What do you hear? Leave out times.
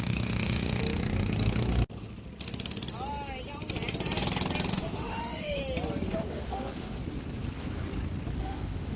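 Motorboat engine running with a steady low rumble and a rushing of water and wind.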